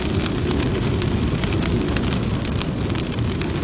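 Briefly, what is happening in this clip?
Wood fire burning, a steady crackle with frequent sharp pops.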